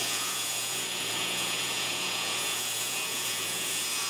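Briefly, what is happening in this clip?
Table saw running and ripping a thin strip off the edge of a board fed along the fence. The blade cuts steadily through the wood over the motor's even hum.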